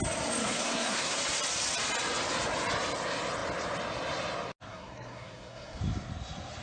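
Engines of radio-controlled scale model warbird airplanes flying past, the sound swelling to a peak about one and a half seconds in and then fading as they pull away. The sound cuts out for an instant about four and a half seconds in and comes back quieter.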